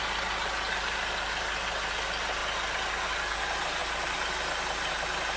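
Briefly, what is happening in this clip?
Mercruiser 3.0 four-cylinder marine engine running steadily at idle just after starting, on its newly fitted water circulation pump.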